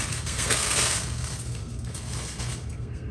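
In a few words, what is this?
plastic bag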